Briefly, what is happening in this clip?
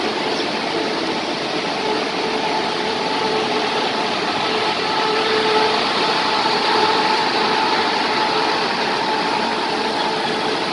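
Passenger train pulling out of the station.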